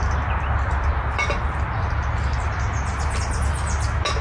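Two sharp knocks, about three seconds apart, over a steady low hum and faint hiss.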